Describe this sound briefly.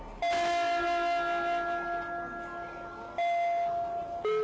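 Gamelan Sekaten playing: slow, widely spaced strikes on bronze kettle gongs and keyed bronze instruments, each note ringing on until the next.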